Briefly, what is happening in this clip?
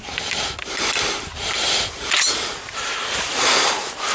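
Rustling and handling noise from hunters moving with their gear.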